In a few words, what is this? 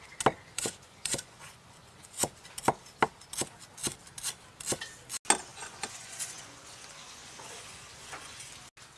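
knife chopping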